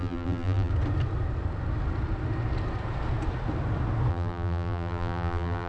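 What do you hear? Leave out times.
Street traffic heard from a moving bicycle.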